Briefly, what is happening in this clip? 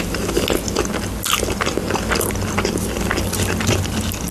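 A person chewing breaded chicken nuggets close to the microphone, with irregular crisp crunches and small mouth clicks throughout.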